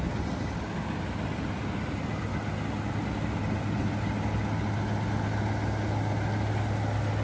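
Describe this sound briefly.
Mahindra 595 Turbo diesel tractor engine running steadily under load while driving a straw reaper, with the reaper's machinery adding a broad whirring noise over the engine's deep hum.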